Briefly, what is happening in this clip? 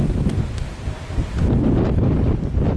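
Wind buffeting the microphone.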